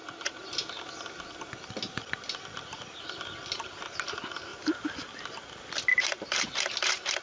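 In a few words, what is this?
camera shutter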